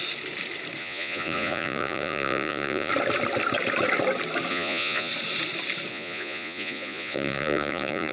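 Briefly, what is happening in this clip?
Scuba diver breathing through a regulator underwater: about five long gurgling streams of exhaled bubbles, with quieter hissing between them.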